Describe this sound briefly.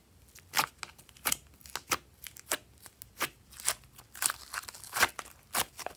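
Glossy red slime being pulled out of its clear plastic tub by hand.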